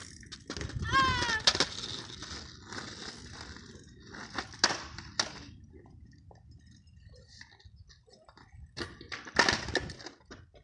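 Skateboard clacking on rough asphalt, with a sharp clack about four and a half seconds in and a couple more near the end, and faint rolling between them. A child's voice calls out briefly near the start.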